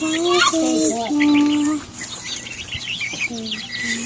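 Chickens calling faintly: a few drawn-out low calls in the first two seconds, then only scattered short high chirps.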